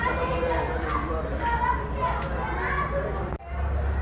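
Several people's voices talking and calling out on the platform, over a steady low hum. The sound breaks off briefly with a click near the end.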